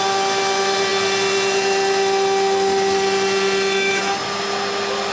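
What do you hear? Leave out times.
CNC router spindle running with a steady whine while its bit cuts MDF.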